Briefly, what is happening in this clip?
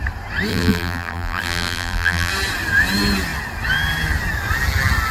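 RC model airplane's motor and propeller being throttled in short blips while it taxis on grass.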